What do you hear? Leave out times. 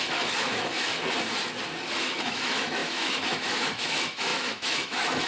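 Aluminium ATV cylinder's top face scraped back and forth in figure-eight strokes on fine emery cloth laid on a flat countertop: a continuous gritty scraping in quick repeated strokes. The cylinder deck is being lapped flat to take out warp before a new head gasket.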